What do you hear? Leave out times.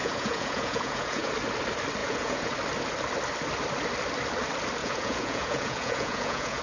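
A small stream rushing over rapids, a steady wash of running water.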